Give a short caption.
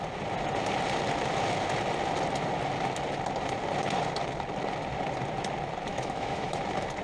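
Heavy thunderstorm rain: a steady loud hiss peppered with many sharp individual strikes, with a few low swells along the way.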